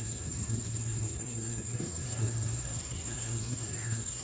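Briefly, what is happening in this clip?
A steady high-pitched insect trill, unbroken, over a low background rumble.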